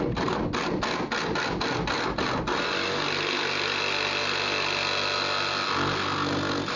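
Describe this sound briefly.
Cordless jigsaw cutting the van's sheet-metal body at the window opening.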